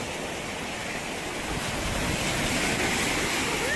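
Small waves breaking and washing over a rocky, shallow shoreline: a steady rush of surf that swells about two and a half seconds in. Near the end a person's voice calls out in a long, slowly falling note.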